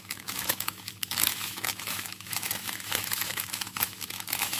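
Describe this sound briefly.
Small plastic zip-lock bags of diamond painting drills crinkling and crackling irregularly as they are handled and unfolded.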